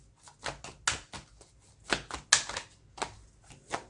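A tarot deck being shuffled by hand: a string of soft, irregularly spaced card snaps and taps.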